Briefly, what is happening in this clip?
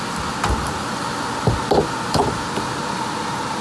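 Objects being handled: scattered light knocks and clicks.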